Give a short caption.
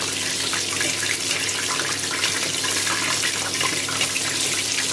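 Half a chicken deep-frying in hot oil in a stainless pot: a steady sizzle with dense crackling, while hot oil is spooned over the top. A steady low hum runs underneath.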